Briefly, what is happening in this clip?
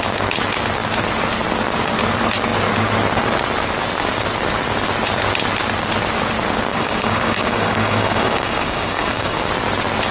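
Steady rain pattering on a tent roof.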